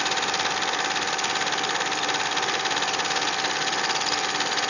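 8mm cine projector running steadily: an even, rapid mechanical chatter with a constant whine underneath.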